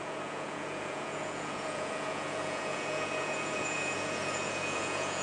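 Two PESA Elf EN76 electric multiple units, one standing at the platform and one pulling in alongside it: a steady, loud hum with several held tones over an even rushing noise.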